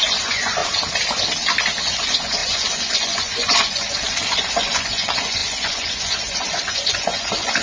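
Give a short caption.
Catfish deep-frying in hot oil in a wok: a steady sizzle with frequent crackling pops, a few of them louder than the rest.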